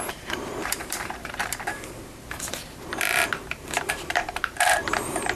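DJI FPV Remote Controller 2's control sticks being pushed through their full throw by hand: faint plastic clicks and taps, with two short rasping bursts about three and five seconds in.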